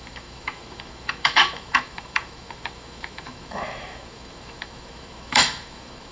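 Light, scattered clicks and taps of small hardware and tools being handled while screwing parts of a 3D printer kit together, with a short cluster of clicks early on and one louder sharp knock about five seconds in.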